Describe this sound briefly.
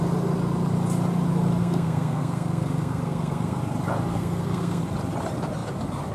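A passenger train running away down the track.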